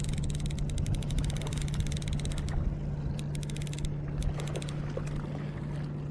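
Boat motor running steadily, a constant low hum under a dense noisy wash.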